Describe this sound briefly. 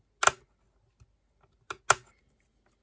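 Small plastic clicks and light scraping from a plastic pick prying at a cable connector inside an Apple AirPort Extreme router's plastic case. A handful of sharp clicks come at irregular intervals, with fainter ticks between them.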